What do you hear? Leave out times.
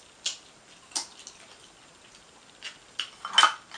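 A person eating Dungeness crab and corn from a seafood boil: irregular chewing, smacking and crackling as shell and meat are picked and bitten, with scattered sharp knocks.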